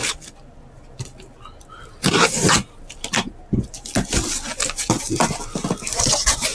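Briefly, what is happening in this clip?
A cardboard case being opened and its boxes pulled out: tape and cardboard tearing and scraping in irregular bursts, with scattered knocks as the boxes are handled and set down.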